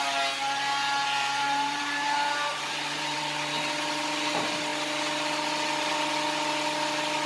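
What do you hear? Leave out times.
WEN benchtop thickness planer's motor and cutterhead running as a board passes through.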